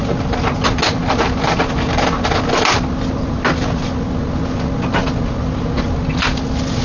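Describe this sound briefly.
Hands handling foam and plastic model-airplane parts on a table: irregular sharp clicks and knocks.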